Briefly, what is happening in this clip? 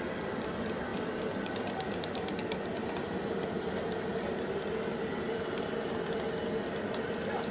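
Steady din of a busy street-food stall: crowd hubbub and batter frying in a large kadhai of hot oil.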